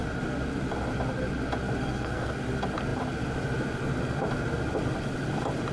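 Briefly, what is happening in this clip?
Land Rover Defender Td5 five-cylinder turbodiesel running at a steady engine note as it drives along a rough dirt track, with scattered small knocks and rattles from the bumps.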